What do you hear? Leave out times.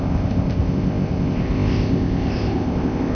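Road traffic heard from a moving vehicle: a steady low rumble of engines and tyres, with engine notes rising in pitch several times as vehicles accelerate.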